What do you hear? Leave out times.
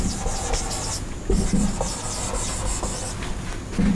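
Marker pen writing on a whiteboard: the felt tip squeaks and rubs in short strokes as letters are written, with a few soft low thuds among them.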